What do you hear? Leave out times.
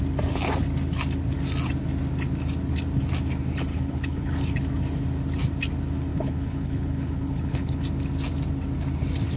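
Mouth sounds of chewing and biting into a slice of pizza: scattered soft crunches and wet clicks. Under them is a steady low hum inside the car.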